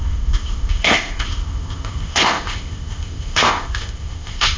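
Tarot cards being drawn from the deck and put down on a table: four sharp card snaps, about one a second, with a few fainter card clicks between.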